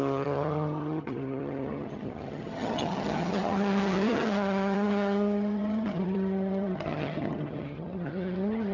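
Rally cars' turbocharged four-cylinder engines at high revs in quick edited cuts, including a Ford Fiesta RS WRC's 1.6-litre turbo engine passing close. The pitch rises sharply at the start as one car accelerates, then holds high with brief dips at gear changes.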